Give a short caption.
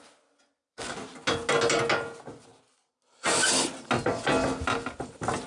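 Metal parts being handled and fitted onto a bare steel mini tractor chassis: several bursts of clinking, clanking and scraping metal, with short quiet gaps between them.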